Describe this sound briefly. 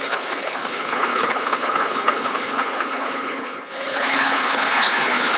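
Boatyard travel lift's engine running steadily as it carries a sailboat.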